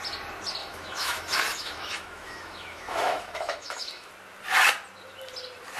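Hand sanding block rubbing over fairing filler on a wooden keel timber, in about five short, irregularly spaced scrubbing strokes.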